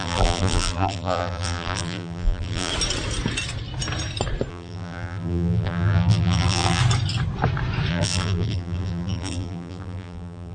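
Climbing hardware racked on a harness (carabiners, quickdraws, cams) clinking and jingling in scattered clicks as the climber moves, with scuffs against the rock and a louder low rush about five and a half seconds in.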